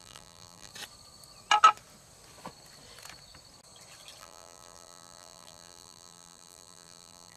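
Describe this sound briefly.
Insects chirring steadily in the background, with scattered short clicks and knocks.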